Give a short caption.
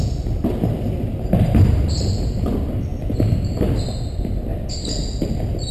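A basketball bouncing on a hardwood gym floor as players dribble, irregular thuds carrying in the large hall, with one sharper, louder knock late on.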